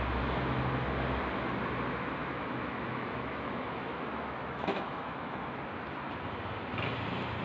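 City street traffic noise. A vehicle engine hum fades out after about a second and a half, and another engine comes in near the end as a delivery motor scooter moves off. There is a single sharp click about four and a half seconds in.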